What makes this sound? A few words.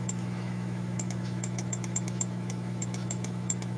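hum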